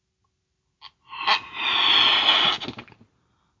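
A person blowing hard into a thick latex balloon to inflate it: one long, noisy breath of air, starting about one and a half seconds in and lasting about two seconds.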